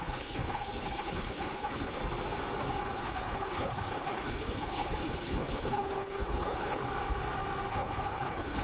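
Roof-tile pressing machine running: a steady mechanical clatter and rumble with a faint hum that comes and goes.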